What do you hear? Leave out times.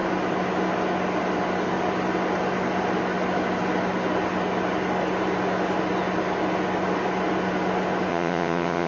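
Microwave oven running with a steady hum.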